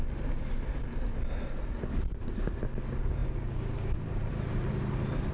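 Wind buffeting the microphone over the rumble of a Kulana tandem bicycle's tyres rolling on asphalt, with a couple of short knocks from bumps in the road.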